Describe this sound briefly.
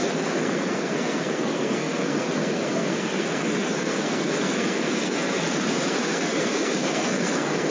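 Ocean surf breaking and washing up the beach in a steady rush, with a few brief sharper hisses as waves break.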